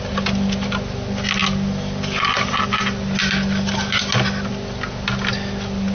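Scattered light plastic clicks and knocks as a laptop motherboard is handled and turned over in its plastic base, with a faint steady hum underneath.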